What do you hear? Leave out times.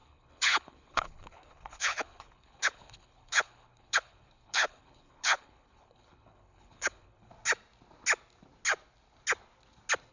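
A handler's repeated kissing smacks, a cue urging the horse to move faster.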